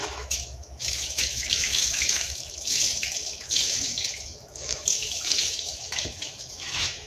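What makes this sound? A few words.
pouring water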